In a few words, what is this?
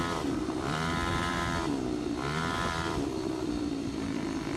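scooter engine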